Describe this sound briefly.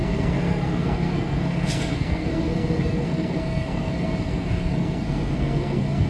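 KAI CC 206 diesel-electric locomotive passing close by.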